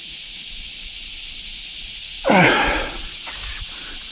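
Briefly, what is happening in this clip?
Riverbank outdoor ambience with a steady high hiss.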